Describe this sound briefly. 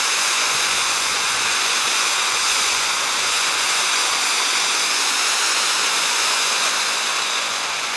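Titanium ground-fountain firework (SkyLine Titanium Volcano) spraying sparks with a steady, even hiss.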